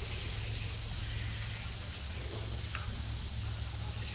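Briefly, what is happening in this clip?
Steady, high-pitched chorus of insects, with a low hum underneath.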